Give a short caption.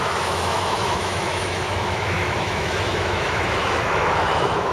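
Volvo A30D articulated dump truck's diesel engine running steadily under load as the loaded truck drives slowly through mud.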